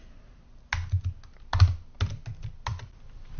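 Computer keyboard being typed on: a few keystrokes at the start, a pause of about a second, then a run of about eight keystrokes.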